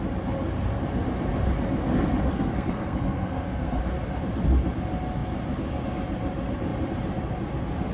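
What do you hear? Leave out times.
Running noise inside the passenger car of a JR East E233-0 series electric train: a steady rumble of wheels on rail with a faint steady hum, broken by a few thumps over rail joints.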